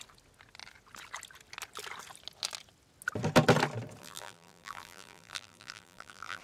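Hands squelching and sloshing through wet mud and shallow water among roots, with many small irregular crackles and one louder slosh a little past halfway.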